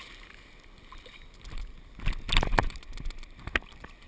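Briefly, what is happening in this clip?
Sea water sloshing around a camera held at the surface among ocean waves, with about five loud splashes as waves wash over it.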